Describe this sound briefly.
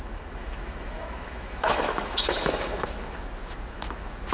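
Tennis practice rally on a hard court.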